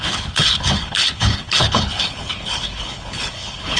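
Steel thread tap being turned with a wrench up through a rusty frame bolt hole, scraping and rasping in short strokes about twice a second, then dying down after about two seconds, with one more scrape near the end. The tap is cutting rust out of the threads so the bolts can thread in without cross-threading.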